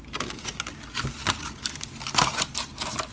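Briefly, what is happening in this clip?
Hands handling and fitting folding cardboard box-set packaging: scattered light clicks, taps and rubbing of cardboard.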